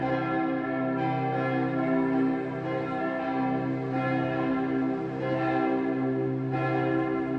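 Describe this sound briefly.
Church bells ringing continuously, their strokes overlapping and each ringing on into the next.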